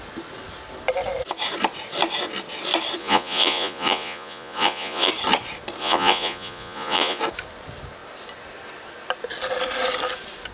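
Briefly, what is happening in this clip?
Kitchen knives slicing onions on wooden cutting boards: a stream of sharp, irregular clicks as the blades strike the boards.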